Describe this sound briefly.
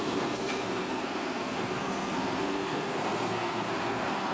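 Steady, loud machinery drone of a car ferry's enclosed vehicle deck: a constant low hum under an even hiss, from the ship's engines and ventilation.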